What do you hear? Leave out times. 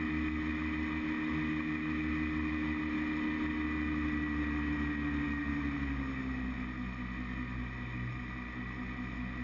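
Paramotor engine and propeller running close to the microphone.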